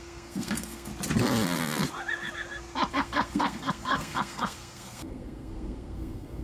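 A person's loud cry, falling in pitch, about one and a half seconds in, then a quick run of laughter of about four bursts a second that cuts off abruptly.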